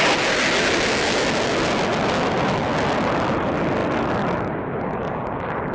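F-22A Raptor's twin Pratt & Whitney F119 turbofans running in afterburner: a loud, rough jet noise as the fighter passes on takeoff and climbs away. About four seconds in, the hiss at the top drops away and the sound dulls as it recedes.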